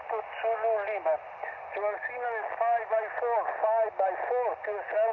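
A distant amateur station's voice received on 10-meter single sideband through a Yaesu FT-818 transceiver's speaker. The speech is thin and narrow, with steady band hiss under it.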